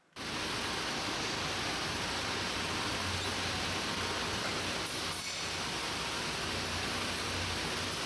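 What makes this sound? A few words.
background noise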